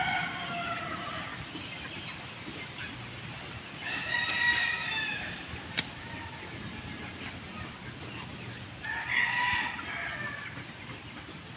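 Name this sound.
rooster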